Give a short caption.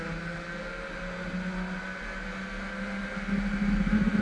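Go-kart running at speed, heard from on board.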